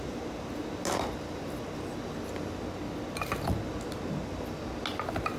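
Cooked abalone being handled with the fingers: a few short, soft clicks and wet taps in three small clusters, about half a second in, near the middle and near the end, over a low steady room hum.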